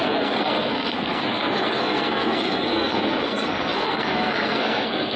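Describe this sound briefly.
Model railway locomotives running: a model EWS Class 08 shunter and a model Class 37 hauling wagons, giving a steady rumbling hiss of small motors and wheels on the track with a faint wavering motor whine and a few light clicks.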